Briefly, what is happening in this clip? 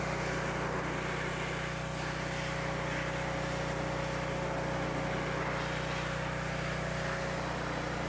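Pressure washer running steadily, its high-pressure spray hissing against a transmission casing to clean off dirt.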